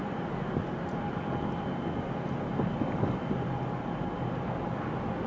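Steady low harbour rumble with wind buffeting the microphone, and a faint steady hum held above it.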